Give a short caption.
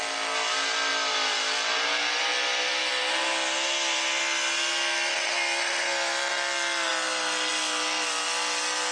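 V8 engine of a hot rod pulling tractor at full throttle, dragging the weight-transfer sled down the track on open stacks.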